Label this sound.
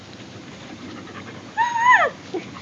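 puppy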